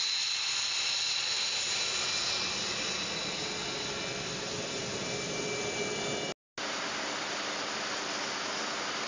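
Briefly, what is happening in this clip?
The twin Pratt & Whitney F119 turbofan engines of an F-22 Raptor running with a steady high whine over a loud rush.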